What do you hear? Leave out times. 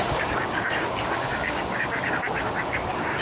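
Mallard ducks quacking, many short calls scattered throughout.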